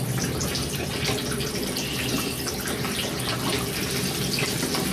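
Whole green bell peppers frying in a wok of hot oil: a steady sizzle with dense fine crackling.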